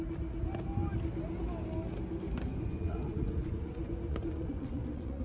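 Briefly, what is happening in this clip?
Steady road traffic noise from cars on the adjacent street, with brief voices calling out and a few sharp clicks over it.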